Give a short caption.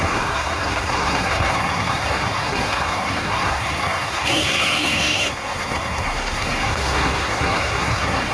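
Motorcycle riding at road speed, its engine running under a steady rush of wind noise.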